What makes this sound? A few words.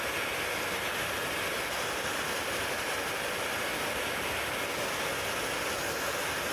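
hair dryer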